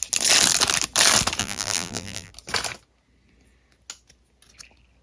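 The wrapper of a Panini Prizm football trading-card pack being torn open and crinkled, loud and crackly for about three seconds. After that it drops to near quiet, with a few faint ticks as the cards are handled.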